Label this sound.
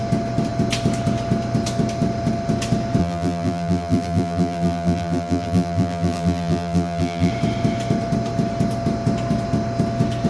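bouncing balls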